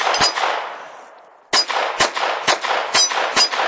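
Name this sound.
pistol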